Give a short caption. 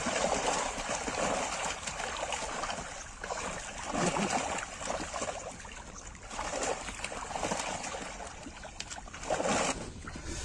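Muddy water splashing and sloshing in irregular bursts.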